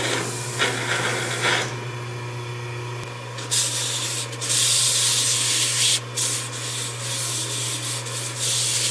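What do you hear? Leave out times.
Jet wood lathe motor running with a steady hum while a carbide chisel scrapes and cuts the spinning wood blank, the scraping noise starting and stopping abruptly many times.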